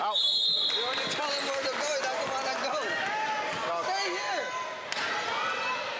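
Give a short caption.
Basketball game sounds echoing in a large gym: a basketball bouncing on the hardwood floor with scattered thuds, a few short high sneaker squeaks, and the indistinct calls of players and onlookers throughout.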